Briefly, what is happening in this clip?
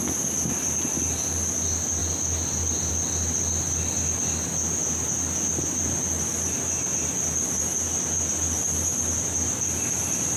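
Insect chorus: a steady, high-pitched, fast trill, with a fainter higher trill above it and a few short chirp series from another insect.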